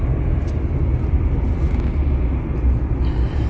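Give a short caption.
A truck's engine and its tyres in snow, heard from inside the cab as a steady low rumble.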